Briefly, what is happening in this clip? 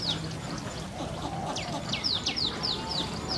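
A small bird calling.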